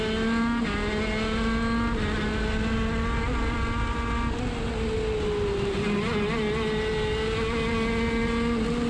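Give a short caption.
TM Racing KZ-R1 125cc two-stroke shifter-kart engine running hard, heard onboard.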